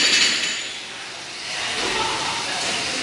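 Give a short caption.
Loaded barbell with bumper plates dropped onto a rubber gym floor.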